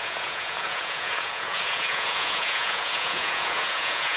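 Browned onions, ginger-garlic paste and green chillies sizzling in hot oil in a steel kadai. About two seconds in, the sizzle grows louder and rougher as a wooden spatula starts stirring them.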